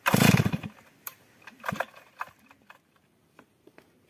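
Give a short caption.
Stihl MS 382 two-stroke chainsaw being pull-started.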